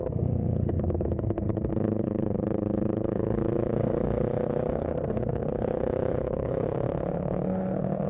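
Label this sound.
motorcycle exhaust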